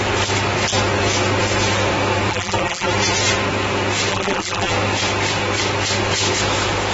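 Ink brush flicked and dabbed against paper in quick, irregular short scratchy strokes, about two or three a second, over a steady low hum.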